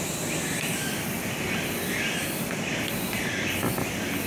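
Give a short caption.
Outdoor forest ambience.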